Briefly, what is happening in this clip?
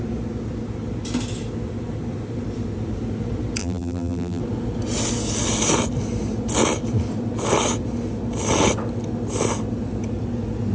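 Steady low machine hum.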